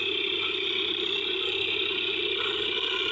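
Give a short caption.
Tractor engine running steadily as it works a flooded paddy field, growing slowly louder.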